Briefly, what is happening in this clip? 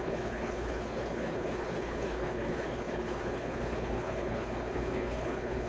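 Steady low background hiss and hum with no distinct sounds: room tone.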